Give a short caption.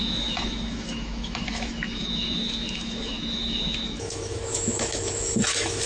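Mostly quiet.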